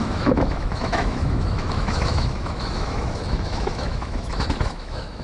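Wind rushing over an action camera's microphone during a fast downhill mountain bike run, with the tyres rumbling over dirt and the bike rattling. A few sharp knocks from the bike hitting bumps, the strongest about half a second in.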